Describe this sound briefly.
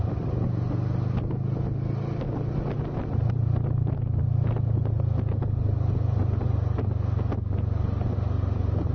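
A CFMoto GT400 motorcycle riding at speed: a steady low rumble of wind on the microphone over the engine running, the rumble jumping in level abruptly several times.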